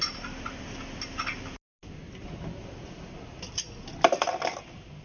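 Light clinks and knocks of metal tools and parts being handled, with a quick cluster of clicks about four seconds in.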